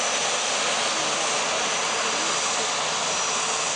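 Airbus A320-214 taxiing on its two CFM56-5B turbofans at low thrust: a steady jet rush with a thin, high whine over it.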